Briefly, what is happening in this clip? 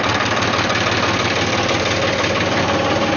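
Mahindra 265 DI three-cylinder diesel tractor engine idling steadily at about 600 rpm.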